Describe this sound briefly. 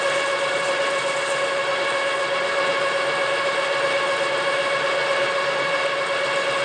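Metal lathe running under a rough turning cut on a round aluminium blank, taking about a tenth of an inch off the outside diameter: a steady whine from the gearing with several even tones.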